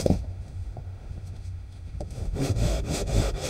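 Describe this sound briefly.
Hand saw cutting through wood in fast, even back-and-forth strokes, in three long runs with short pauses between them.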